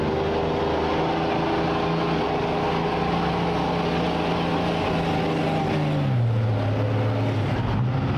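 Diesel pickup truck engine holding steady high revs, then dropping to a lower pitch about five and a half seconds in.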